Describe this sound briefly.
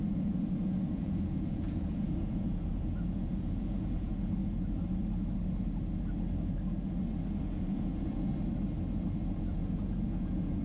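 Steady low drone of engine and airflow noise heard inside the cabin of a Boeing 767-300ER airliner as it climbs through cloud.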